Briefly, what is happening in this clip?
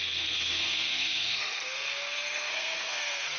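Angle grinder with a cut-off wheel cutting into the copper windings of an electric motor stator. Its pitch drops and recovers several times as the wheel is pressed into the work.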